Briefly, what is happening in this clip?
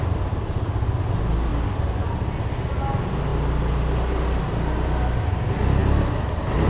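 Cars running and moving through an underground concrete parking garage.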